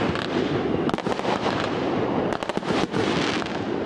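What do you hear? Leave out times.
A fireworks show with firework cakes and aerial shells going off in quick succession.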